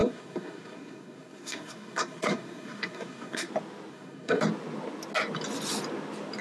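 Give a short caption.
Plastic Mega Bloks building bricks clicking and tapping as they are handled and pressed together.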